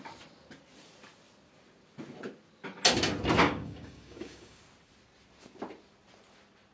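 Indoor knocks and clicks, with one louder clattering scrape about halfway through that lasts under a second.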